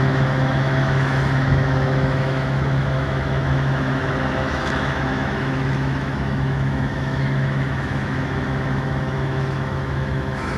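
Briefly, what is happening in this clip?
Intermodal freight train's spine cars loaded with trailers rolling past.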